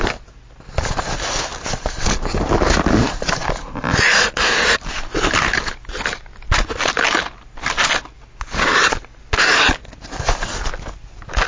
Sound effects > Objects / House appliances
A series of lighting a wooden match, whipping it or blowing it out, and quenching it into a small bowl of water. I included lighting a candle twice for good measure. This is the dry, no-reverb sound.